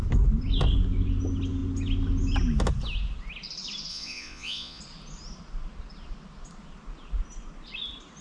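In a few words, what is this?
birds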